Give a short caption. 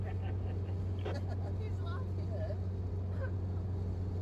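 Steady low drone of a motorhome's engine and road noise inside the cab at highway speed.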